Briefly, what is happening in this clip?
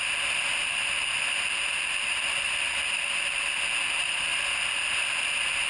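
Steady rush of airflow over a GoPro camera mounted on the nose of a Vega glider in flight: a constant loud hiss that doesn't change.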